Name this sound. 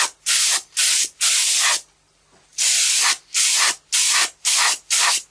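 spray gun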